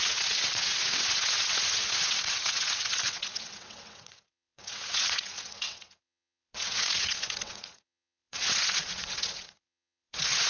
Sound effects > Objects / House appliances
Wood Shavings Crackling and Handling
Handling, twisting, scrunching, squashing, tearing and slapping a handful of wooden shavings. Recorded on Rode NT1-A.
bush, chips, crack, crunch, noise, rustle, scrub, scrunch, shavings, sizzle, tear